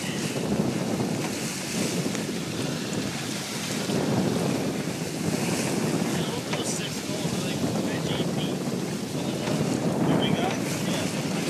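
Wind buffeting the microphone on a sailboat under sail, with the wash of water along the hull; a steady, gusting rush.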